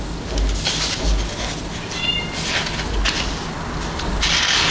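Paper picture book being handled and turned, giving a few short rustles, the loudest near the end. A couple of faint, short high-pitched squeaks come about two seconds in.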